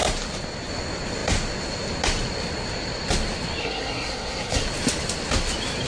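Machete chopping into the fibrous trunk of a sugar palm, about eight sharp chops at uneven intervals of roughly a second, some coming in quick pairs. A thin steady high insect drone runs behind.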